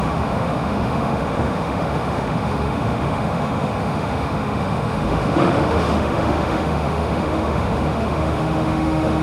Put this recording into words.
construction yard, machine growl in distance, 공사장, 원거리 철거 소음